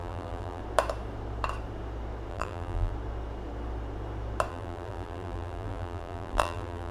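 A spoon tapping and scraping against a glass container, five light clicks spread a second or two apart, as the last of a thick glaze is worked out of it, over a steady low hum.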